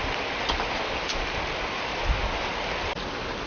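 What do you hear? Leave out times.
Eggs sizzling in a clay egg pan over a wood fire: a steady frying hiss with scattered small crackles and pops.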